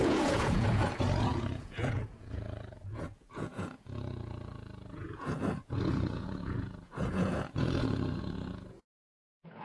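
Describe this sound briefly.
White tigers snarling and roaring at each other in a fight.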